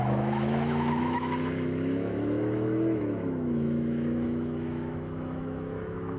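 Ford SVT Lightning's 5.8 L V8, breathing through a Bassani catless off-road mid-pipe and rear-exit stainless cat-back, accelerating hard away from a standstill. The exhaust note rises in pitch, dips at a gear change about three seconds in, then pulls again. A brief tyre squeal comes at the launch.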